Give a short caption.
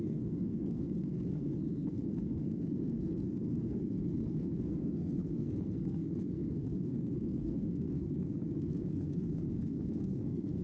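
Jet airliner's engines and rushing air heard from inside the passenger cabin during takeoff and the initial climb: a loud, steady, deep rumble.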